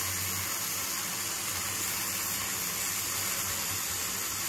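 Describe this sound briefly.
A ZARU MIG-300S gasless (flux-core) MIG welder running a continuous arc on 6 mm steel plate, giving a steady, even sizzle.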